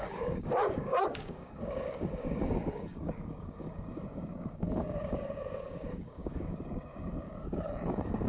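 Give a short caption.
Two Kangal shepherd dogs growling and barking at each other in rough play.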